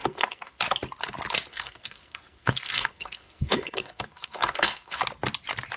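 Hands kneading and squeezing clear slime, giving wet squelches and many irregular sticky pops and crackles.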